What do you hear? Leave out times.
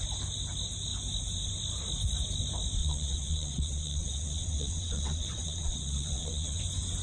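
Steady, high-pitched chorus of insects such as crickets, over a low background rumble.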